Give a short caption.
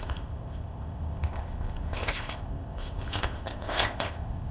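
Small metal hand tools clinking and rustling as they are handled in a vinyl motorcycle tool bag, in a few separate clinks.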